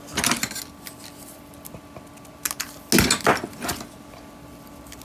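Hands handling small paper embellishments on a craft mat: a few brief paper rustles and light taps, the loudest cluster about two and a half seconds in, with quiet between.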